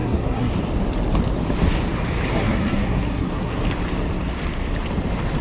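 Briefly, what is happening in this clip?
Strong wind buffeting the microphone: a steady, heavy low rumble, with water washing around a small boat.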